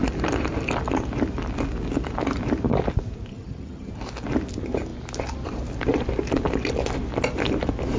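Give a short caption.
Close-miked chewing of one large mouthful of baked avocado with egg and bacon.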